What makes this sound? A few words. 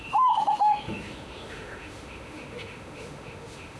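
dove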